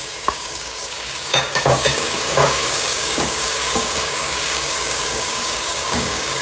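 Onion, garlic and pepper frying in oil in a pan, sizzling as they are stirred, with a few sharp knocks of the utensil against the pan. The sizzle gets louder about one and a half seconds in and stays at that level.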